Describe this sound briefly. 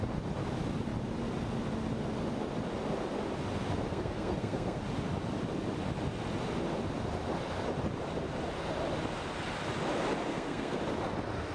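Wind rushing over the microphone of a Honda CBR600F3 sport bike riding at speed, with the inline-four engine running underneath.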